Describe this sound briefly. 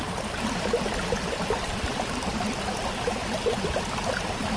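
Shallow, rocky creek below Munising Falls gurgling and babbling steadily over stones.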